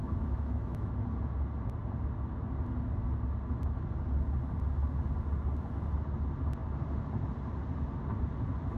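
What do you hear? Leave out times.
Car road noise heard from inside the cabin at freeway speed: a steady low rumble with tyre and wind hiss.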